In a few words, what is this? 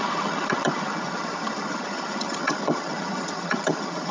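mouse click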